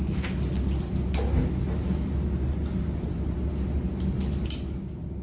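Metal fittings and buckles of a dog mobility harness jingling, with scattered light clicks as the straps are fastened around the dog's chest, over a steady low room hum.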